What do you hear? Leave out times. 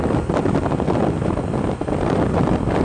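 Wind rushing and buffeting over the microphone on a moving motorcycle at road speed, with low road and engine noise underneath.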